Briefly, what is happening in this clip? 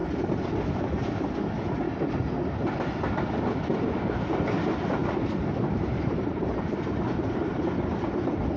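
Running noise of a passenger train heard from the open doorway of a moving coach: a steady, loud rumble of wheels on track with air rushing past.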